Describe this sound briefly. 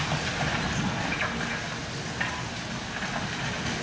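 Demolition machinery at work: a steady engine drone under bursts of rushing, clattering noise with scattered knocks.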